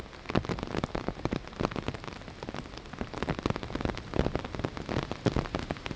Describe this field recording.
“Posting postcards, day 1 of phase 3, at the time of covid19” Soundwalk, Chapter CVIII of Ascolto il tuo cuore, città. I listen to your heart, city. Monday, June 15th 2020. Walking to mailbox to post postcard, San Salvario district, Turin, ninety-seven days after (but day forty-three of Phase II and day thirty of Phase IIB and day twenty-four of Phase IIC and day 1st of Phase III) of emergency disposition due to the epidemic of COVID19. Start at 8:19 p.m. end at 8:40 p.m. duration of recording 20’39”, As binaural recording is suggested headphones listening. The entire path is associated with a synchronized GPS track recorded in the (kml, gpx, kmz) files downloadable here: This is the first day and first recording of Phase III of the COVID-19 emergency outbreak.